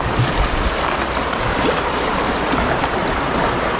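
Shallow river running over rocks and gravel: a steady rush of water.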